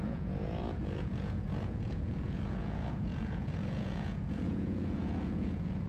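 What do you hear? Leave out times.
ATV engine running under load throughout, revving up and easing off several times so its pitch rises and falls.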